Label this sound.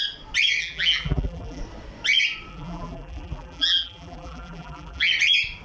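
cockatiel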